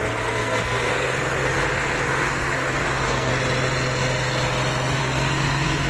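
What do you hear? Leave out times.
Diesel engine of an old Mercedes-Benz truck running steadily as it pulls away carrying a huge boulder, with a dense, even hiss over the engine note.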